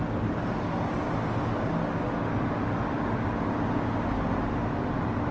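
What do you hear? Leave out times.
Steady background hum of distant road traffic, an even, unchanging wash of noise with a low hum.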